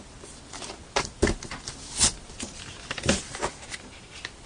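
Origami paper being folded and creased by hand: a run of short, soft crackles and rustles, the loudest about two seconds in and again just after three seconds.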